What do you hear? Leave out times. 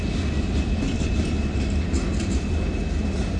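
Freight cars of a CSX mixed manifest train rolling past: a steady, loud rumble of steel wheels on the rails, with a few thin, high wheel squeals coming and going.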